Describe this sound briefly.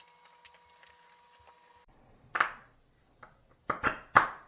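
Small pliers and grey plastic staircase pieces clicking and tapping as an axle pin is pushed back through them.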